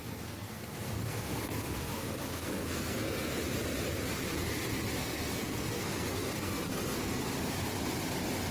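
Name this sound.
waterfall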